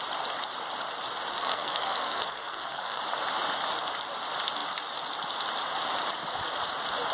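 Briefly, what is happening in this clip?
Heavy rain falling steadily on trees, foliage and the ground, a dense even hiss with the patter of individual drops.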